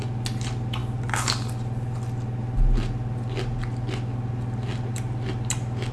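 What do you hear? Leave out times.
Crisp crunching of a raw green bell pepper being bitten into and chewed, with irregular crackles and a few louder crunches. A steady low hum runs underneath.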